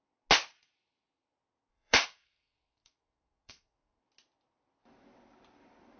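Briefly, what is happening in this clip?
HWS Type 26 revolver model gun firing caps: a few light clicks as the gun is handled.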